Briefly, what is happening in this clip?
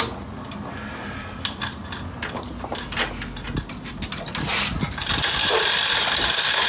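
Hand chain hoist being hauled to lift a car engine: the chain rattles through the hoist and the pawl clicks in two long spells of pulling.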